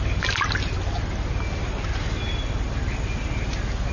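A small snakehead fish released by hand into shallow water: a brief splash about half a second in, then only a faint steady hiss.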